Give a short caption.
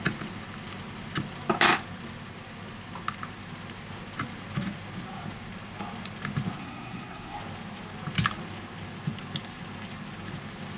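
Scattered small clicks and scrapes of a metal pry tool working under a glued-in smartphone battery, with a few short rasping scrapes where the tool drags along the battery's edge and adhesive.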